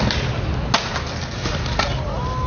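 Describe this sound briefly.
Skateboard sounds.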